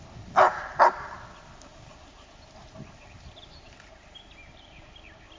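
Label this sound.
dog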